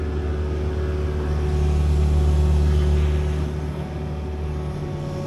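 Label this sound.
excavator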